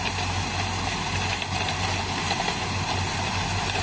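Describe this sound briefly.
Diesel-powered Wubota sugarcane combine harvester running steadily as it cuts cane and chops and elevates it into a cane truck, the truck's engine running alongside. A constant low hum under a broad mechanical din that grows gradually louder as the machines approach.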